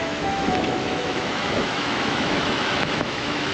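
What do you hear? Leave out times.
Steady rushing road noise.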